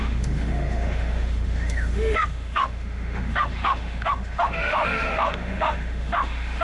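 A herding dog barks repeatedly and loudly, about two barks a second, starting about two seconds in. Before that there is the low shuffle of the sheep flock moving along the road, with a bleat or two.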